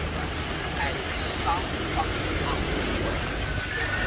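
Busy city street: a steady rumble of road traffic with indistinct snatches of passers-by's voices.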